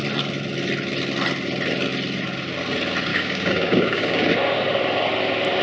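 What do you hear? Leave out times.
A B-25 Mitchell bomber's twin Wright R-2600 radial engines and propellers at high power on the takeoff roll and liftoff. The drone is steady and made of many stacked tones.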